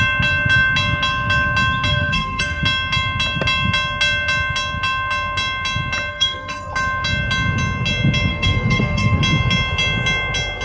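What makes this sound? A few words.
crossing bell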